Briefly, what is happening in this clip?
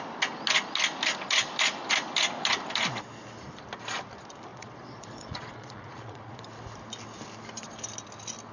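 Metal clinking and clicking of solar-panel mounting clamps and tools being fitted to the roof rails.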